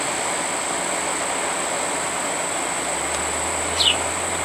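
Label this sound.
helicopter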